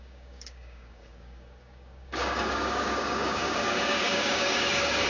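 Small bandsaw with a roughly 400-watt motor switched on suddenly about two seconds in, then running steadily and loudly as a board is fed into the blade to cut a notch.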